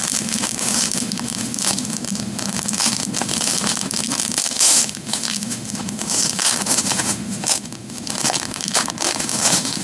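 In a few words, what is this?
card pack wrapper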